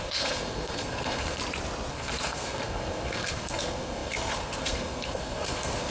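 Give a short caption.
Rubber boots wading through a shallow stream: water sloshing and splashing with each step, with many small sharp splashes over a steady trickling haze.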